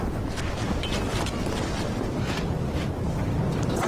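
Soft footsteps on dry grass: a few scattered steps over a low outdoor hiss.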